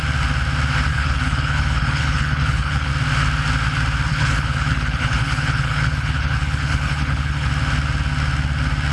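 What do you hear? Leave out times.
Aeronca light airplane's piston engine and propeller running steadily in flight, a loud, unchanging drone.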